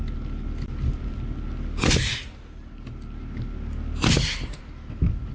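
Pneumatic framing nailer firing twice into OSB roof sheathing, about two seconds apart, each shot a sharp bang followed by a short hiss of exhaust air.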